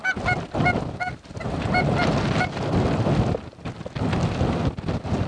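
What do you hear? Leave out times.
Lesser Canada geese calling as a flock flies in overhead.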